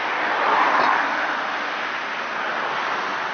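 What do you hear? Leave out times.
City street traffic: cars driving past in a steady wash of road noise.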